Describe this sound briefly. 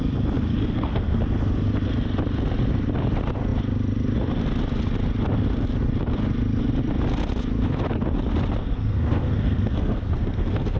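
Motorcycle engine running steadily at road speed, with wind noise rushing and buffeting over the microphone.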